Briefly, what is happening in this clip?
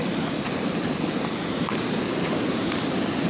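Steady rush of flowing water from a small rocky stream.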